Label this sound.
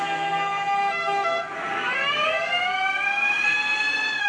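siren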